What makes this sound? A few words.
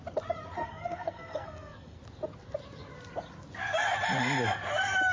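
rooster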